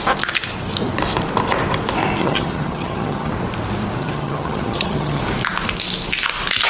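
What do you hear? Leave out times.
Brown paper and tape packaging being torn and crumpled off a wooden box: a continuous run of crackling and rustling, with sharp clicks scattered through it.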